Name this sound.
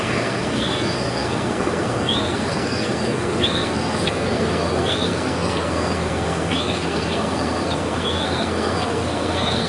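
bird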